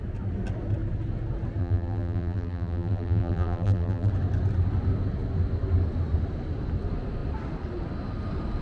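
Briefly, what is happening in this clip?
City street traffic.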